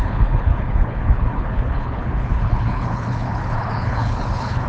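Wind buffeting the microphone: a steady, fluttering low rumble with a faint hiss above it.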